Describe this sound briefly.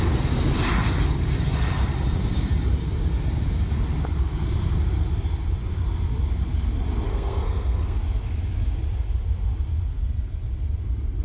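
Jet engines of a departing Boeing 737-800 (CFM56-7B turbofans).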